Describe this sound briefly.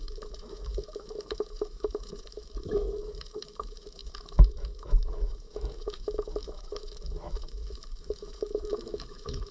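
Moving water, sloshing and gurgling, with scattered short knocks and thumps over a steady hiss.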